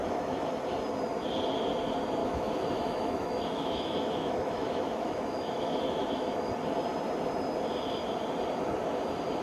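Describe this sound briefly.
Steady rushing cockpit noise inside an F-16 fighter jet in flight, with a faint high whine.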